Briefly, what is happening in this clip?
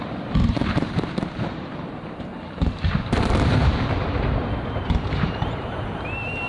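Aerial fireworks display: a continuous run of shell bursts at irregular intervals, a few heavier booms among many sharper bangs, with several short high whistling glides between them.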